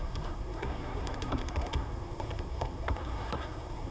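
Typing on a laptop keyboard: scattered, irregular key clicks, a few of them sharper.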